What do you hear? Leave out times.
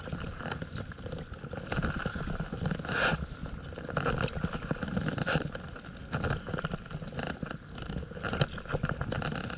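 Paddle strokes splashing and water washing along a stand-up paddleboard's hull as it moves across open sea, with wind buffeting the microphone.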